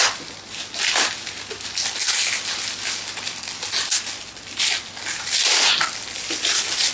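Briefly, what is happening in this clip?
Clear plastic packaging crinkling and rustling in short irregular bursts as hands tear and unwrap it, with a few sharp crackles louder than the rest.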